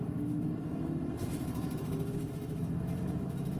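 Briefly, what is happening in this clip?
City route bus's engine and drivetrain running steadily under way, heard from inside the cabin.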